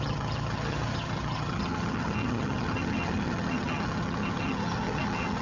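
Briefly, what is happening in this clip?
Tractor engine running steadily.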